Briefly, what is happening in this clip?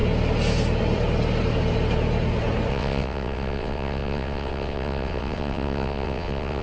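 A sailing yacht's inboard engine running steadily while the boat motors along.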